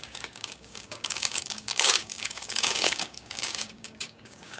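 A trading-card pack's plastic wrapper being crinkled and torn open, in several noisy bursts over about two and a half seconds, loudest about two seconds in, with small clicks of card handling around them.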